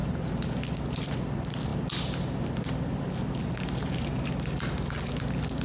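Glitter slime being squished and kneaded in the hands: irregular small wet clicks and pops, with a sharper pop about one and a half seconds in and another about four and a half seconds in.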